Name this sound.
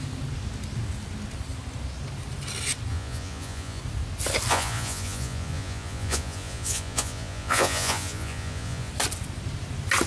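wood knocking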